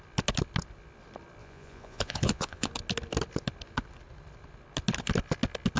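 Typing on a computer keyboard: three quick runs of key clicks with short pauses between them.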